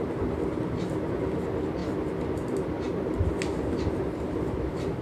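Metal knitting needles clicking lightly and thick cord rustling as stitches are knitted, a few faint scattered clicks over a steady low background hum.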